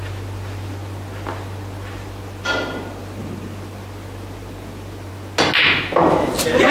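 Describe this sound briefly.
Snooker balls clicking over a steady mains hum: a faint tick.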